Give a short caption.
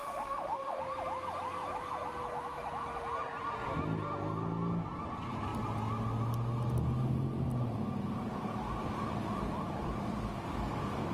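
Fire engine responding with its sirens.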